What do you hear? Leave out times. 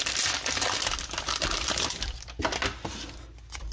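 Plastic packaging crinkling and tearing as a boxed mini card portfolio is unwrapped by hand.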